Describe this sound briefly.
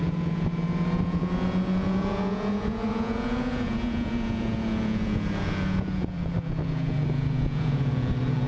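Sport motorcycle engine heard on board at track speed, its pitch rising and falling with the throttle through the corners.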